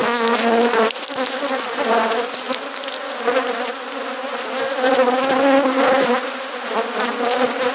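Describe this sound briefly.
Dense, steady buzzing hum of a large honeybee colony swarming around an opened hive while it is being worked.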